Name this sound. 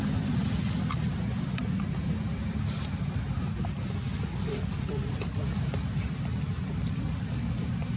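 animal call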